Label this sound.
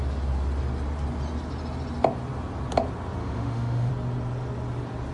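chocolate shell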